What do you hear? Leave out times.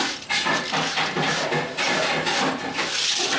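Broom sweeping broken clam shells and shell fragments across a concrete floor: repeated scraping strokes with the shells rattling as they are pushed along.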